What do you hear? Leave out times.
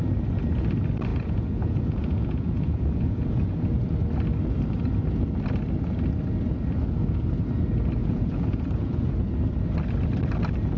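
Inside the cabin of a Boeing 737-800 on its takeoff roll: the CFM56 jet engines running at takeoff thrust and the wheels rumbling on the runway. The noise is loud, steady and deep.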